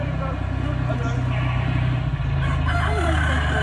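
A rooster crowing, one long drawn-out call in the second half, over a low steady rumble.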